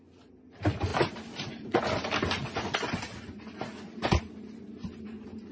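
Crashing in a kitchen as a refrigerator tips over: a couple of heavy knocks, then a burst of clattering and rattling, and one sharp bang about three and a half seconds in.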